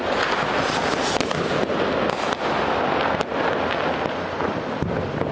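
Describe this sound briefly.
Many fireworks and firecrackers going off all around at once: a continuous din of bangs and crackle.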